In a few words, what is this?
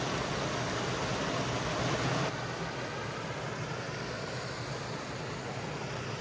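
rushing water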